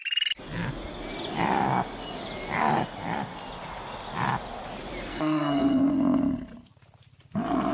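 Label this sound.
cattle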